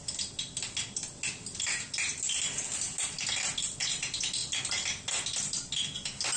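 Cooking oil poured into a hot karahi, with irregular small crackles and pops as it meets the hot metal.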